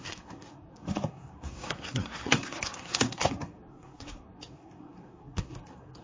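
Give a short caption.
Wrapped trading-card packs crinkling and rustling as they are pulled by hand out of a cardboard booster box, in irregular bursts with short pauses.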